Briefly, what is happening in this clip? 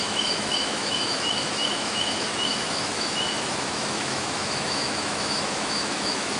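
Night insects chirping in steady pulsed rhythms.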